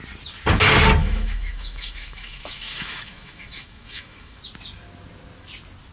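Small birds chirping in short, repeated calls, with a loud bump about half a second in that dies away over about a second.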